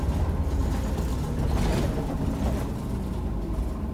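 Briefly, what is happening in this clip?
Cabin sound of a Scania Omnicity city bus under way: a steady low engine and road rumble with a few sharp interior rattles and clicks.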